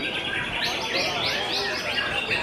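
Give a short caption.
Many caged songbirds singing over one another in rapid, overlapping trills and whistles, among them white-rumped shamas (murai batu).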